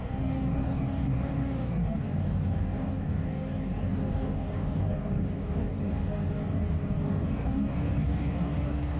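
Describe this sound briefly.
Scania K270UB bus heard from inside the passenger saloon while under way: the rear-mounted five-cylinder diesel and drivetrain run over road noise.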